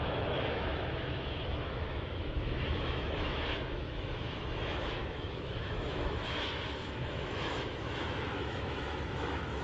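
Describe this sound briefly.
Four Lycoming ALF 502 turbofan engines of a BAe 146-100F freighter on final approach, running steadily with a jet rumble and whine.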